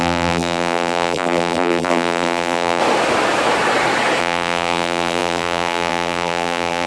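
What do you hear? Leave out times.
Steady rushing background noise.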